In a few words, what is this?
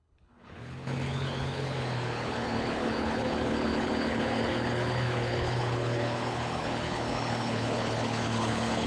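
vacuum cleaner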